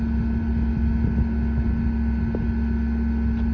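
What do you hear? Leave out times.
Leach Sanicruiser rear-loader garbage truck running at a steady raised engine speed to drive the hydraulics while its rotary packer cycles, with a constant hum and a few knocks and clanks of trash and metal.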